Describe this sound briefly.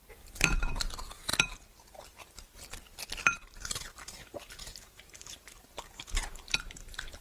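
A dog eating from a plate close to the microphone: wet licking and lapping, mixed with chewing and crunching of quail eggs and blueberries, in irregular runs of sharp clicks with louder bursts now and then.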